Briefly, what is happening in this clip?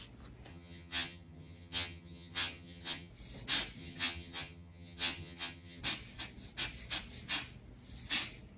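Short puffs of air from a hand-squeezed air blower, pushing wet alcohol ink across the paper.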